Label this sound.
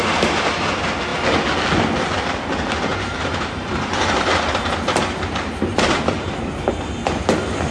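fireworks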